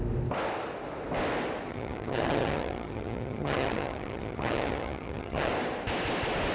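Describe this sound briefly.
Handgun shots echoing off the concrete of an indoor range.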